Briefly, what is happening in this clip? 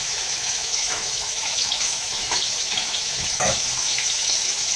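Slices of chicken salami sizzling in hot oil in a frying pan: a steady hiss with scattered small crackles.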